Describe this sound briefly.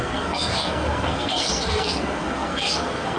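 Small birds chirping in short, scattered calls.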